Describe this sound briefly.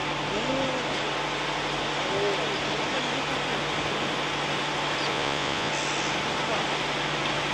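Tour boat's engine running steadily with a low hum, under a steady rushing noise, with faint voices.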